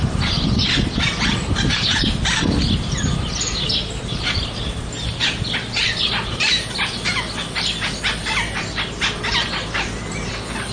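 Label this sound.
bird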